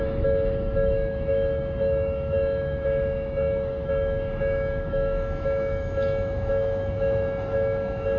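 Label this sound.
level crossing bell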